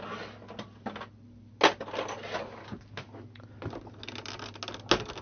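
Plastic hose fittings and housing of a Shark Navigator NV201 upright vacuum being worked loose by hand and with a screwdriver: scattered clicks, knocks and rattles, with a sharp click about one and a half seconds in and another near the end.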